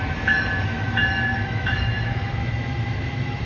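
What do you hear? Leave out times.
Amtrak train with an ACS-64 electric locomotive passing.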